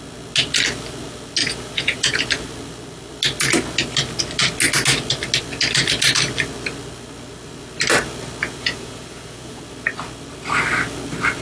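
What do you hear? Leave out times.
Typing on a computer keyboard: quick runs of key clicks in two spurts.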